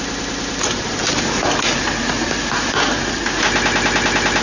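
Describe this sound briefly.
Tape recorder's control keys clicked about half a dozen times.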